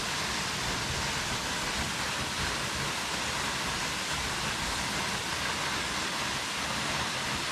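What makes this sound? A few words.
waterfall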